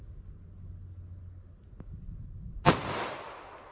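A single 9mm +P pistol shot from a Smith & Wesson M&P 9 2.0 with a 5-inch barrel, firing a 124-grain Federal HST hollow point, about three seconds in. The report is sharp and dies away over about a second.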